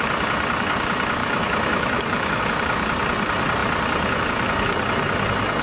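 Steady city street traffic noise, with a bus engine running close by.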